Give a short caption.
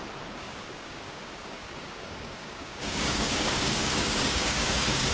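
Waterfall splashing into a pool.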